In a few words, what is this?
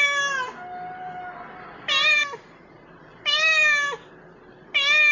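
cat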